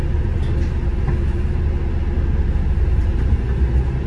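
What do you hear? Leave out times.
City bus running along, a steady low engine and road rumble.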